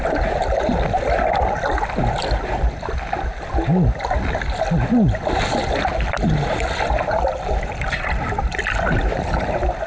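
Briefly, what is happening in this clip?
Muffled sloshing and gurgling of water close to the microphone, with scattered knocks, as someone wades or swims through water.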